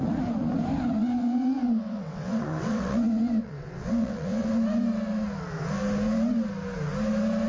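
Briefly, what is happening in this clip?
FPV racing quadcopter's Emax RS2205 2300kv brushless motors spinning HQ 5x4x3 props.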